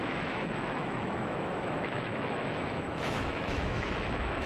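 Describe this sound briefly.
Naval artillery bombardment: a continuous, dense din of shellfire and shell bursts.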